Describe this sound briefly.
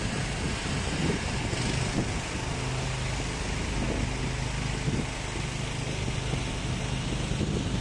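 Road traffic passing on a busy city street: a steady rumble of cars and engines.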